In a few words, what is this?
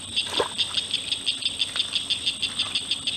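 chirping animal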